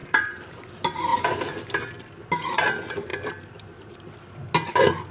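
Metal ladle stirring a potato and aubergine curry in an aluminium degchi, scraping against the pot in several separate strokes, with the oily gravy sizzling over the heat.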